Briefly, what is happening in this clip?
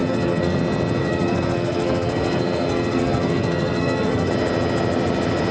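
Helicopter in flight, heard from inside the cabin: a steady drone of engine and rotor with several high, steady whining tones over it.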